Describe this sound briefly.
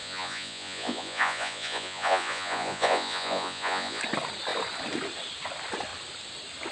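Shallow river water running over stones.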